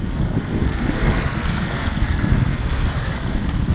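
Wind buffeting the microphone in a loud, rough low rumble, with choppy lake water washing.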